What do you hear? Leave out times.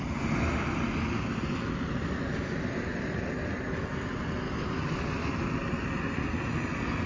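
Propane weed-burner torch, fed by hose from a propane tank, blasting its flame to scorch a wooden axe handle.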